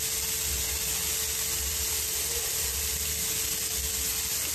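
Chopped chicken livers frying in a pan with a steady sizzling hiss. A sharp click comes near the end.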